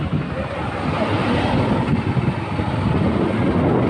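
Wind rushing over a helmet-mounted phone microphone on a moving motorcycle, with the bike's engine and road noise running underneath.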